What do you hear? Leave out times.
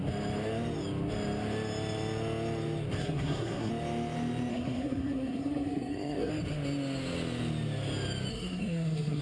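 Onboard sound of a Ginetta G50 race car's 3.5-litre V6 under racing load, its note climbing through the revs and dropping at each gear change.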